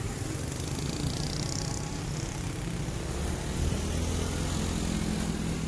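Motorcycle engine running at riding speed with road and wind noise. The engine note gets stronger about three and a half seconds in.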